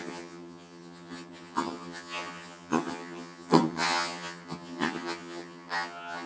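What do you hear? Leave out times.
Tennis rally on a clay court.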